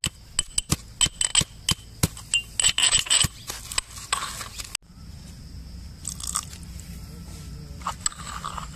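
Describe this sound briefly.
Metal pestle pounding mint leaves and green chillies in a metal mortar.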